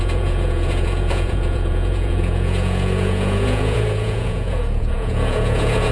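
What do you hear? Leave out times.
Nissan Tiida race car's four-cylinder engine heard from inside the cabin, running steadily under power.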